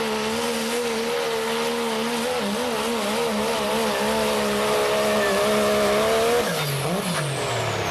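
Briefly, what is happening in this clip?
Diesel Dodge Ram 4x4 pickup engine at full throttle pulling a sled.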